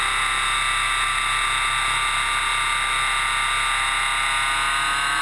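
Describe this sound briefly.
Align T-REX 600EFL Pro electric RC helicopter's motor and drivetrain whining with the rotor blades whirring, heard from a camera mounted on its frame.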